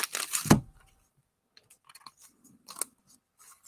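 Plastic card sleeve and trading card being handled: a short crinkly plastic swish in the first second as a card is slid into a sleeve, then faint taps and clicks of cards being handled.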